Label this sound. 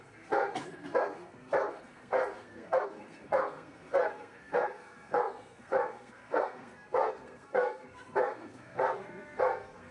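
dog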